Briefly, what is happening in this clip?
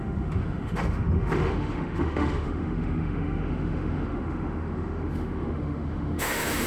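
CNG garbage truck's engine running steadily at low speed.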